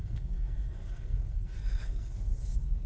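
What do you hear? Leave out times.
Car driving slowly, a steady low rumble of engine and road noise heard from inside the cabin.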